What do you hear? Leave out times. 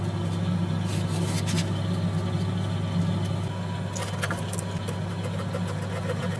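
Abrasive rubbing and scraping over a steady low motor hum, with a few light clicks.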